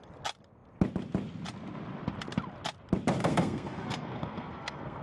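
Machine guns firing on a range, in short bursts and single shots with a brief lull about half a second in. There is a rapid run of shots a little past the middle.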